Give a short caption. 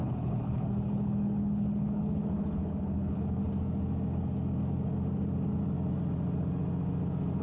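Mercedes-Benz Citaro G articulated city bus with Voith automatic gearbox under way at a steady pace, heard from inside the passenger cabin: a continuous low engine and drivetrain drone over road noise, with faint clicks now and then.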